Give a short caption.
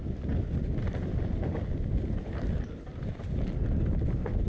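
Wind buffeting an action camera's microphone as a mountain bike rides fast down a dirt forest trail, with the tyres rumbling over the ground and occasional sharp clicks and knocks from the bike.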